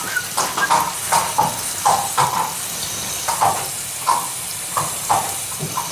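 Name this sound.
whistling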